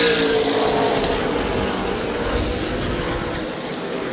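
Super late model stock cars' V8 engines at racing speed going past: loudest at the start with the engine note dropping slightly as they pass, then fading away.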